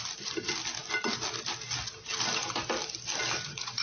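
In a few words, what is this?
pastry sheets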